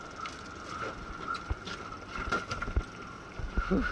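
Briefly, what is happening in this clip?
Scattered knocks and taps of fishing gear against a boat's hull and deck.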